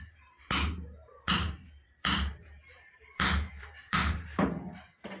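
Hammer blows on a steel punch driven into thick tire rubber to punch a hole in a homemade bushing. Eight sharp strikes, roughly one every three-quarters of a second, each with a brief ring; the last one is lighter.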